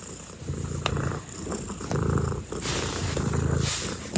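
Domestic cat purring, close up, in a low pulsing rhythm that swells and fades with each breath, with a short click from handling near the end.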